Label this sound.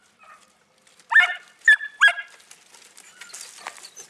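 dog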